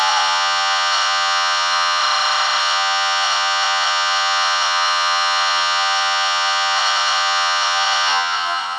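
Factory-fitted DCC sound decoder in a Bachmann Class 47 model locomotive, playing a steady diesel idle through its small speaker. It has many even tones and no bass, and it dies away near the end.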